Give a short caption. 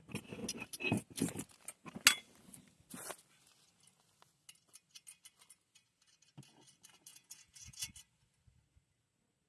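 Scattered metallic clinks and rattles of nuts, bolts and aluminium solar-rack parts being handled during assembly.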